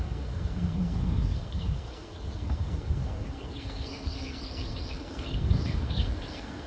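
A songbird singing a quick run of short, falling high notes, about four a second, in the second half, with fainter chirps earlier, over a low outdoor rumble.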